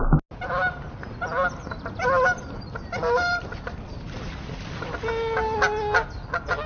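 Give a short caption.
A brief deep underwater rumble with bubbling.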